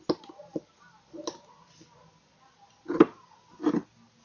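Small plastic cup of slime being handled on a table: a quick run of light clicks, then two louder knocks near the end.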